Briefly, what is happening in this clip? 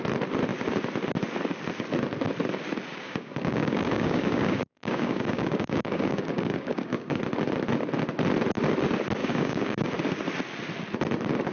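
Firework display barrage: many bangs and dense crackling from aerial shells running together into a continuous loud din.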